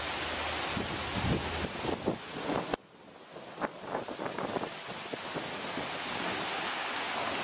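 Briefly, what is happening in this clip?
Heavy rain with pea-sized hail falling on a concrete rooftop parking deck: a steady, even hiss with scattered sharp ticks of hailstones.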